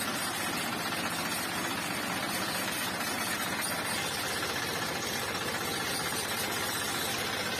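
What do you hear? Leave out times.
Diesel farm tractor engine running steadily with a rattling clatter as the tractor drives along a dirt track.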